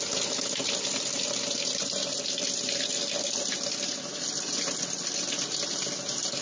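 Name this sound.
washing machine filling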